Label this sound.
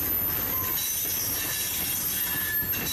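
freight train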